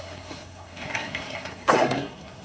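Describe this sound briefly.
Drawers of a metal storage cabinet being slid shut and pulled open, with a few knocks and sliding runs.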